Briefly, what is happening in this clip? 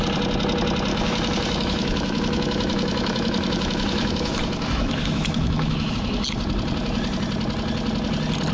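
Small outboard motor on a solo skiff running steadily in gear at low trolling speed.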